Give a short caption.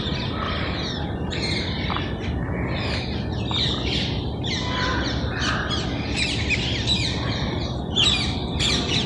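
Several wild birds chirping and calling.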